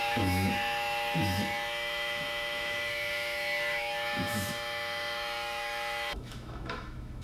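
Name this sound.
hair clippers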